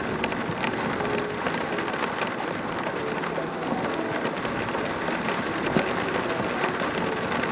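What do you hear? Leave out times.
Steady heavy rain pattering close to the microphone.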